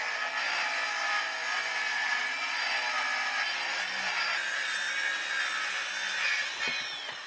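Cordless circular saw ripping lengthwise through a rough-sawn wooden board, with a steady motor whine under the cutting noise. About seven seconds in, the blade winds down with a falling whine as the cut finishes.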